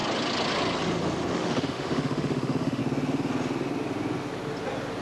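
Motorcycle engine running with a rapid, even firing beat, clearest in the middle.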